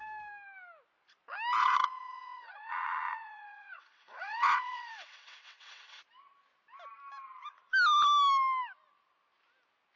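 Gray wolf pup howling: about six short, high-pitched howls, each rising then falling in pitch, the loudest near the end. These are a young pup's first howls, calling for its mother.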